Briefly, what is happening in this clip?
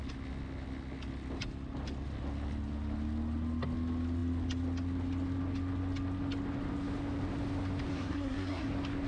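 Small outboard motor driving an inflatable boat.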